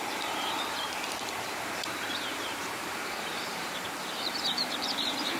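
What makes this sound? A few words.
diesel locomotive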